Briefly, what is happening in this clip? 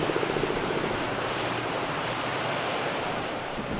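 Strong wind buffeting the microphone over waves breaking on the shore, steady throughout.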